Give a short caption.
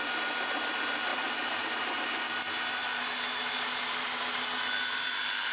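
Electric drill driving a homemade scroll saw, its motor running steadily as a whine over the saw's mechanical rattle.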